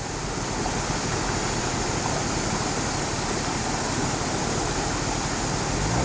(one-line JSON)
{"title": "金山區三界里, New Taipei City - The sound of water streams", "date": "2012-07-11 07:26:00", "description": "The sound of water streams, At the bridge, Cicadas cry\nZoom H4n+Rode NT4(soundmap 20120711-17)", "latitude": "25.23", "longitude": "121.62", "altitude": "37", "timezone": "Asia/Taipei"}